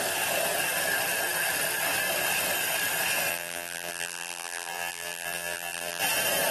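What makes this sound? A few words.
sewing machine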